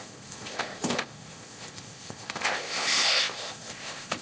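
Soft cloth rustling and a few light taps as a baby sock is pulled onto a vinyl reborn doll's foot. The longest and loudest rustle comes about two and a half seconds in.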